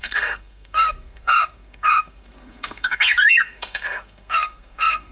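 Cockatiel calling in short, evenly spaced chirps, about two a second, with one whistled note that rises and falls about three seconds in.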